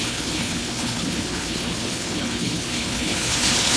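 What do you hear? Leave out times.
Onion, carrot and sweet pepper sizzling as they fry in oil in a nonstick frying pan.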